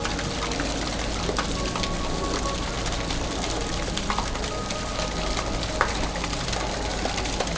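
Water trickling and splashing down a rockwork wall in a small artificial waterfall. It is a steady rush dotted with small drips and splashes and starts a moment in.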